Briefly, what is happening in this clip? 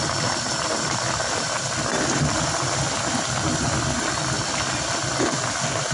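Adobo sauce simmering in a pan of chicken feet: a steady low bubbling.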